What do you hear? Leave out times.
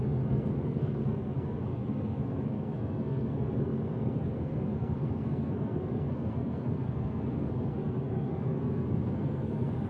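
Steady low rumble of a car driving on city streets: engine and tyre noise with surrounding traffic.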